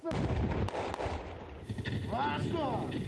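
A simulated battlefield blast from a training explosive charge goes off about a third of a second in, with a deep rumble that lasts about a second and a half. A couple of sharp cracks come right after it.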